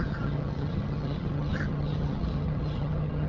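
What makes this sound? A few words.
bird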